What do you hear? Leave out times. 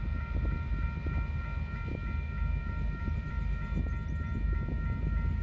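Level crossing warning bell ringing as a lashup of TasRail DQ class diesel locomotives approaches.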